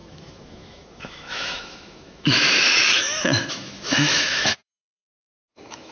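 A man's breathy laughter in a few bursts, which breaks off suddenly into a second of dead silence.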